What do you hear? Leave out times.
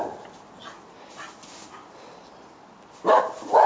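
Several dogs barking in bouts of sharp barks with pauses between.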